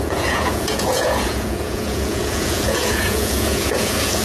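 Steel slotted spatula stirring onions, coriander and mint frying in an aluminium pressure cooker, with a steady sizzle and a few sharp clinks of the spatula against the pot.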